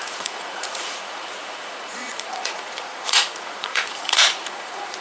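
Nokia 5800 XpressMusic phone's plastic casing being handled and fitted together: three sharp clicks about three and a half, four and four and a half seconds in, the last the loudest.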